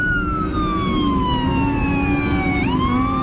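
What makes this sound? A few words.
police siren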